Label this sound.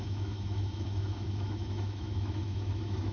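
electric motor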